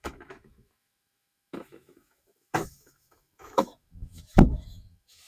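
A series of about five separate knocks and thumps, roughly a second apart, the loudest a heavier thud about three-quarters of the way through: things being handled and set down, or doors and lids knocking.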